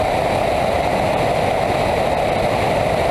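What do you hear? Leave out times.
Steady rushing airflow noise in flight, an even unbroken whoosh.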